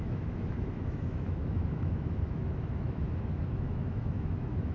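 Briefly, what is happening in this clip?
Onan QG 4000 EVAP RV generator running loudly and steadily with a high whine.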